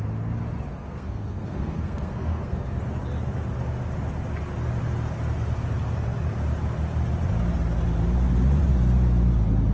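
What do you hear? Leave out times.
A car engine running, its pitch rising and falling several times as it is revved.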